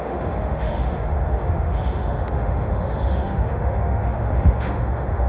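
Woodland birds chirping and whistling in short calls over a steady low rumble of outdoor background noise, with a single sharp click about four and a half seconds in.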